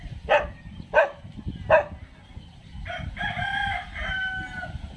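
A dog barks three times in quick succession, then a rooster crows once, a long call of nearly two seconds about three seconds in. The barks are the loudest sounds.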